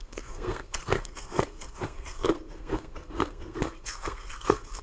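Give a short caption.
Crushed coloured ice being bitten and chewed close to the microphone: a continuous run of sharp, rapid crunches as each mouthful is ground between the teeth.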